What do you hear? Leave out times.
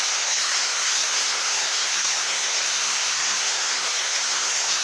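Heavy rain falling steadily, a dense even hiss.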